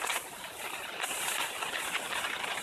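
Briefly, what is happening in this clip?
Fireworks crackling: a dense run of rapid sharp pops and crackles.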